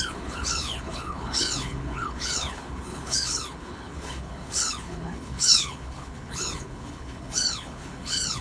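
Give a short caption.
Kittens mewing over and over.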